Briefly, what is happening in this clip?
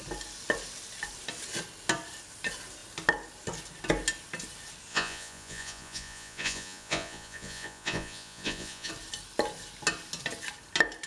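Duck pieces sautéing in oil with shallots and fennel seeds in a metal pan, sizzling.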